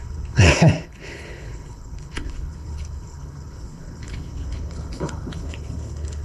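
Rubber terminal boot being worked by hand along a heavy-gauge alternator cable where it sticks: faint rubbing and a scatter of small clicks over a steady low hum. A brief voice sound comes about half a second in.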